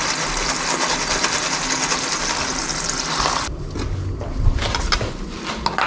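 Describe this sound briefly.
Potato chips deep-frying in a small saucepan of hot oil: a steady sizzle with occasional knocks of the wire mesh strainer against the pan.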